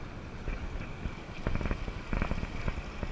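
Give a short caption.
Shallow, rocky mountain stream running and burbling.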